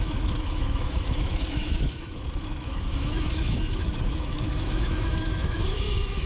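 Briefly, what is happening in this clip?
Wind rushing over the microphone, mixed with tyre noise and the rattle of a mountain bike riding fast down a grassy track and a forest dirt trail.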